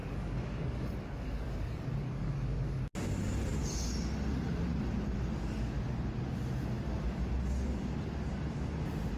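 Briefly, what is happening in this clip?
City street traffic noise: a steady rumble of passing and idling cars with low engine hum.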